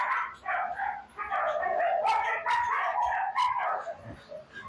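A dog yelping and whining in repeated high-pitched cries with short gaps, growing fainter near the end.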